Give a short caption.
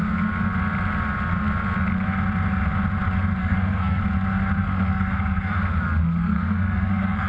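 Ski-Doo MX Z 500SS snowmobile's two-stroke twin engine running loudly at trail speed. Its pitch steps up and down a number of times as the throttle is eased and opened again.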